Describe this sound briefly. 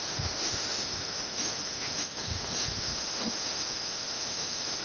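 Heavy rain falling as a steady hiss, with sharp taps of drops landing close by.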